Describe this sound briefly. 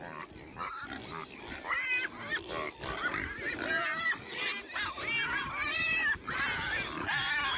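A group of pigs grunting and squealing.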